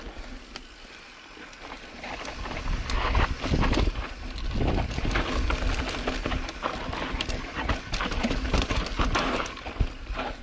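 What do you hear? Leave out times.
Mountain bike ridden fast down a dirt singletrack: knobby tyres rumbling and scrabbling on the dirt, with the bike rattling and knocking over bumps.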